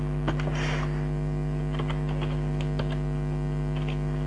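Keys tapped on a laptop keyboard, a scatter of light separate clicks, over a steady electrical hum.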